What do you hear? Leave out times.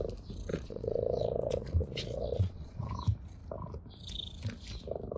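Orange tabby cat purring close to the microphone in several short bouts with pauses between them. Light clicks and crackles come from the dry blade of grass as the cat paws and bites it.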